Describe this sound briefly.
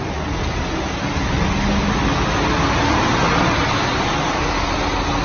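Steady rain on a street, with an articulated lorry driving past on the wet road.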